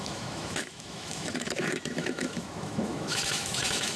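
Airsoft gunfire: one sharp crack about a second in, then irregular clicking and, near the end, a dense run of rapid clicks, heard as suppressed full-auto fire.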